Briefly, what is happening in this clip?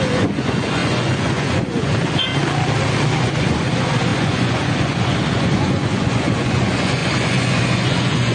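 Motorcycles and other vehicles running through a flooded street, with a steady rush of rain and water spray.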